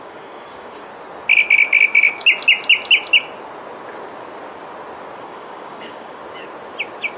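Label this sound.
warbler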